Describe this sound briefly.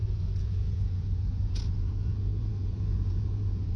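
Steady low rumble of an SUV driving slowly on a gravel road, heard from inside the cabin, with a couple of light knocks.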